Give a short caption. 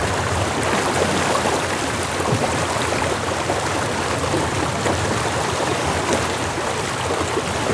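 Small river flowing past, a steady rush of water running over shallow riffles.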